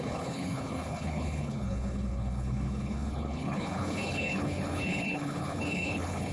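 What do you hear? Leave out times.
Takeuchi TL8 compact track loader's diesel engine running steadily.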